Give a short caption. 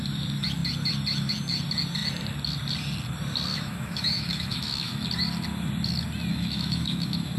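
Swiftlet calls around a swiftlet house: rapid high chirping, repeated over and over, above a steady low rumble.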